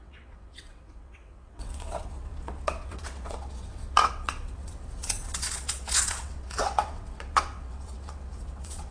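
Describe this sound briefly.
Spoon stirring and scraping a half-frozen coconut-milk ice mixture in a glass bowl.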